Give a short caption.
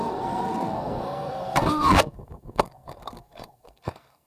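Racing quadcopter's motors and propellers whining, the pitch wavering up and down as the throttle changes, heard through the camera on board.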